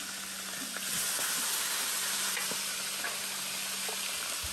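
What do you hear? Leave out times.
Guinea fowl pieces browning in a large aluminium pot over a gas burner, sizzling and steaming as a metal spatula stirs them.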